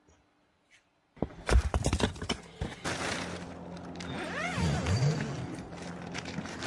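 Split firewood logs knocking and clattering together as they are handled and set down. A sharp knock about one and a half seconds in is the loudest sound, followed by lighter clicks and rustling, with a brief creaking glide near the middle.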